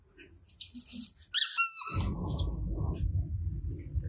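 A rubber squeeze toy squeaks once, loud and high-pitched, about one and a half seconds in. Low rustling handling noise follows.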